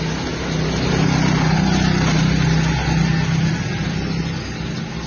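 A motor vehicle passing on the road, swelling to its loudest about one and a half seconds in and then fading away.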